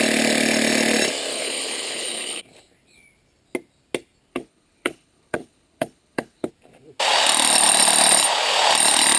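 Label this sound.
demolition hammer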